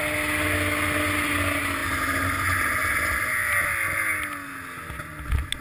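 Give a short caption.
Snowmobile engine running while riding through snow, its pitch rising and falling with the throttle.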